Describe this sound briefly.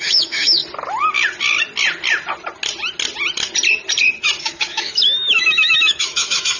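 Nias hill myna calling nonstop: a rapid run of loud whistles that slide up and down, sharp clicks and harsh squawks.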